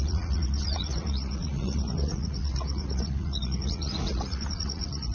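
Pasture ambience: birds giving short chirps over a rapid, repeated high-pitched pulsing trill, with a steady low rumble of wind on the microphone.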